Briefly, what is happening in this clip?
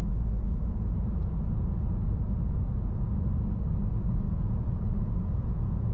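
Steady low rumble of a car driving at speed, heard from inside the cabin: tyre and engine noise from the road.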